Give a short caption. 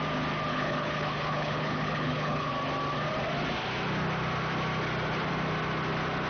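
Swing blade sawmill's engine running steadily under load while cutting a log.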